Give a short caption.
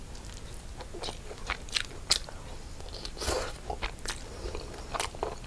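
A person chewing and biting food, with frequent sharp crunches at irregular intervals, while eating rice and fish curry by hand.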